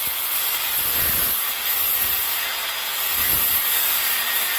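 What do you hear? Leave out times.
Handheld circular saw cutting through sheet metal: a continuous, harsh, high cutting noise.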